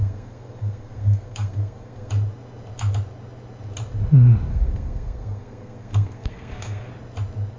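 Scattered, quiet computer mouse and keyboard clicks, spaced irregularly, with one brief, louder low sound a little past halfway.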